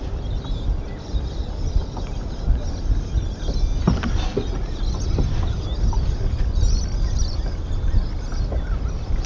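Steady wind noise on the microphone over water lapping at a kayak, with a spinning reel being wound in and a few light clicks.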